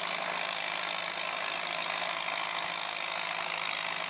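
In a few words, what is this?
tractor engine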